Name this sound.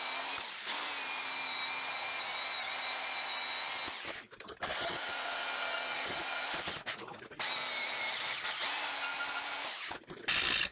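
milling machine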